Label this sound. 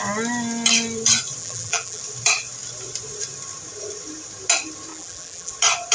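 stirring spoon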